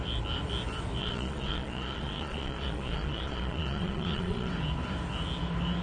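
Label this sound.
frog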